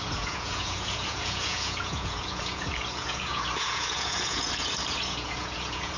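A sip of coffee from a mug, a soft liquid sound about three and a half seconds in, over a quiet room with a steady low hum.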